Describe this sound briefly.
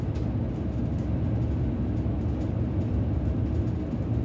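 Bombardier Twindexx Swiss Express double-deck train running at speed, heard from the driver's cab: a steady rumble of the running gear on the rails.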